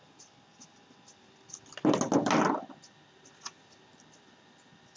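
Hands handling paper and craft supplies on a wooden table: a dense burst of rustling and small knocks lasting just under a second, about two seconds in, with faint light ticks of handling before and after.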